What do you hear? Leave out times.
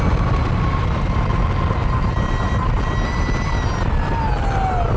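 Ducati V21L electric racing motorcycle accelerating hard from a standing race start: its electric motor and drivetrain whine rises steeply in pitch, keeps climbing more slowly.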